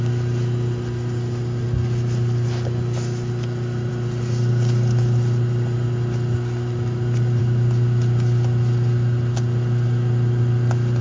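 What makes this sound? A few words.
scissors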